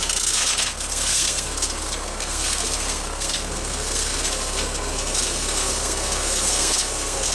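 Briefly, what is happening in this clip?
A Teagle Dyna Cut 400 flail hedge cutter, driven by a Zetor 5545 diesel tractor, flailing brambles down at ground level.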